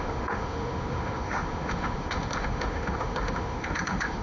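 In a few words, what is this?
computer keyboard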